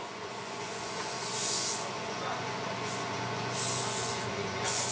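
A steady mechanical hum made of several tones, with repeated bursts of hissing from about one and a half seconds in.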